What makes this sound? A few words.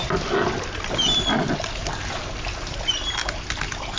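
hose water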